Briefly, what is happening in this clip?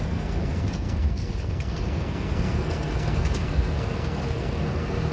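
Moving bus heard from inside its cabin: a steady deep engine drone with road and rattle noise, holding an even pace throughout.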